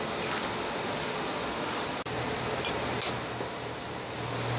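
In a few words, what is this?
egg beating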